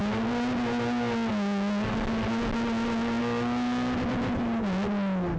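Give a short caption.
Loud onboard sound of a Suzuki race car's engine driven hard.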